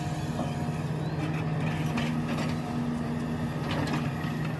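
Hitachi crawler excavator's diesel engine running steadily under load as it swings and works its bucket, with earth spilling into a dump truck's bed about four seconds in.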